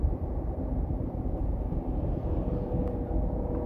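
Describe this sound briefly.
Steady road and engine noise heard from inside a moving car: a low rumble with a few faint clicks.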